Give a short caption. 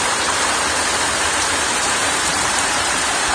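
Steady rain falling, an even hiss with a few sharper drop ticks.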